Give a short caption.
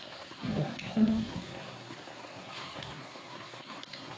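Potato egg roll deep-frying in hot oil in an aluminium kadai: a steady sizzle with fine crackles.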